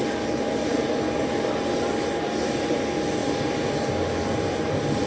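Steady jet roar from a Su-30MKM fighter's twin AL-31FP turbofans at a distance, with a steady whine running through it.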